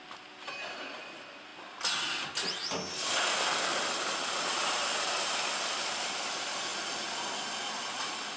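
Bag filling machine pouring product through its hopper into a clamped bag: a steady rushing hiss that sets in about two seconds in, after a short loud burst.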